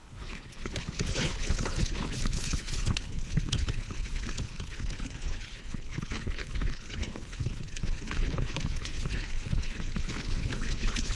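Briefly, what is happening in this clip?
Mountain bike rolling down a rocky dirt trail: tyres crunching over loose stones and the bike rattling with many small knocks.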